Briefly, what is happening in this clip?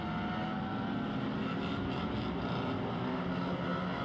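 Engines of several small race cars running together as a pack laps the oval, a steady drone whose pitch rises and falls gently as the drivers ease off and accelerate.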